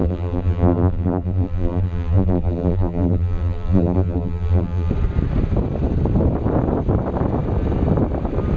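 Wind buffeting the microphone: a continuous low rumble with irregular gusty surges.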